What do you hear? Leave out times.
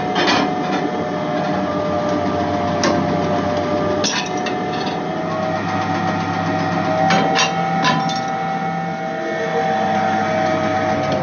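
Heavy mechanical power press running with a steady hum, with irregular sharp metallic clanks as its ram punches through a steel plate.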